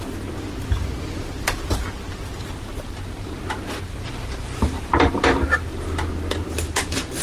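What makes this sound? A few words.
plastic packaging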